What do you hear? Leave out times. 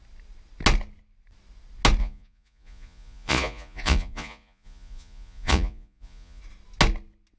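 A semi-automatic pistol fired seven single shots at an unhurried pace, each a sharp crack with a short echo off the indoor range's walls.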